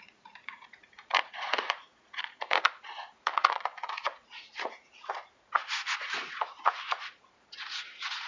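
Scissors cutting through a napkin-covered card, a run of irregular crunchy snips. Near the end, a steadier rustle of the paper being handled.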